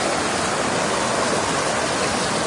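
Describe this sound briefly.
Shallow rocky stream rushing and splashing over boulders in small cascades: a steady, unbroken rush of water.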